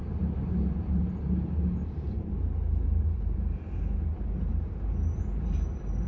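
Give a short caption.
Cabin noise of a Caio Millenium BRT bus on a Scania K250UB chassis under way: the rear-mounted diesel engine and drivetrain run with a steady low hum, its pitch shifting a few times as the bus changes speed.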